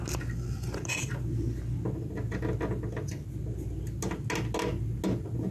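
Scattered light clicks and taps of hands and a cable plug at a data logger's port as the cable is plugged in, several close together a little past the middle, over a steady low hum.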